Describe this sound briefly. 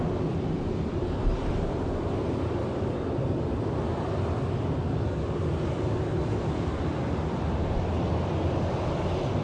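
Jet airliner engines running with a steady, loud noise that holds level throughout.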